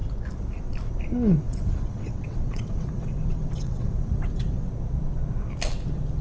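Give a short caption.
Close-miked chewing and crunching of queso-covered tortilla chips, an irregular string of sharp crunches.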